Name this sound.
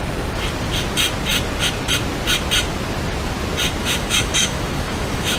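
bird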